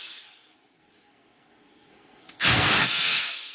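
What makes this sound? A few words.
vacuum motor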